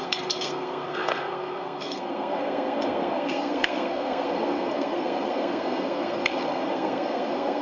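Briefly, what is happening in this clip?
A few light metallic taps and clinks.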